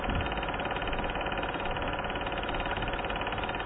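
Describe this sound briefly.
A steady mechanical drone made up of several held tones.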